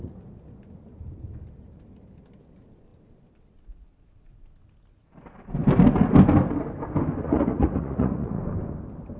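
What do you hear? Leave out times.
Thunderstorm.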